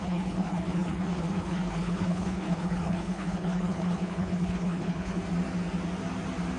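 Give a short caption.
Steady low machinery hum with a strong drone near 200 Hz, unchanging throughout, with no distinct knocks or clicks.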